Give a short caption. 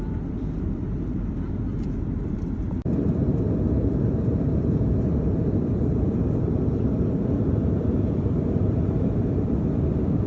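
Steady airliner cabin noise in flight.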